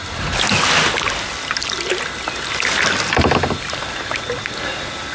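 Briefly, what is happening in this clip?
Kayak paddle strokes in calm water: the blades dip and splash with dripping, in uneven surges.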